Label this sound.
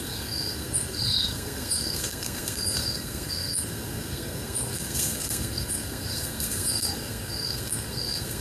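insect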